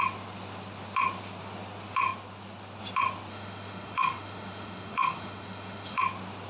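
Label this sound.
metronome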